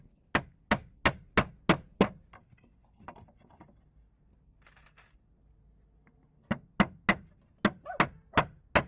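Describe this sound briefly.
Hammer driving nails into wooden boards.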